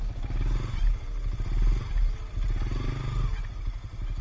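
Yamaha Sniper 150 motorcycle's single-cylinder four-stroke engine running under way, its pitch rising and easing a few times with the throttle.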